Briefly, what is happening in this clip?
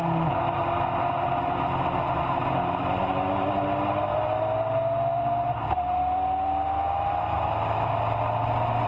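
Mallock Mk8B racing car's engine running hard on track, heard from on board.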